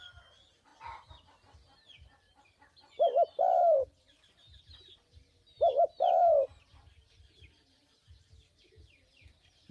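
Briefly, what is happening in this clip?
Spotted dove giving its bow-coo call.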